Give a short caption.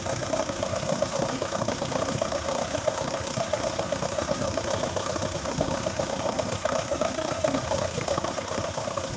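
Vintage tractor engine running steadily.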